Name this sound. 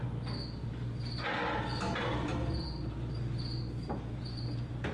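roasting dish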